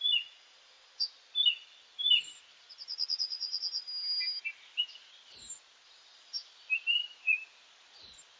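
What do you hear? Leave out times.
Small birds chirping.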